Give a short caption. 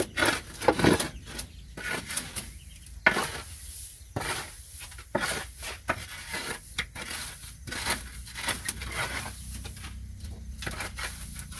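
Dry rice-husk bedding rustling and scraping as it is scooped and pushed aside by hand, in irregular scuffs with a few louder scrapes.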